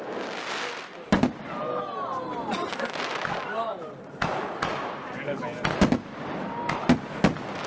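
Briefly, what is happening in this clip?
A fireworks display going off.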